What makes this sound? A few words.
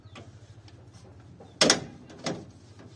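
cow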